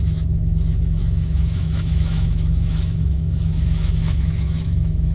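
Semi-truck's diesel engine idling, a steady low hum heard inside the sleeper cab. A few faint clicks and rustles of something being handled sound over it.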